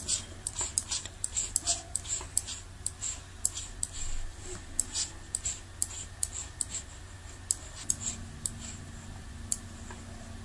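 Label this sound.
computer mouse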